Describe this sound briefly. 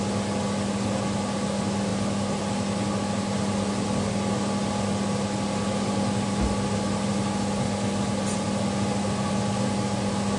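A steady, even hum with a constant hiss, unchanging throughout, with two faint low thumps along the way.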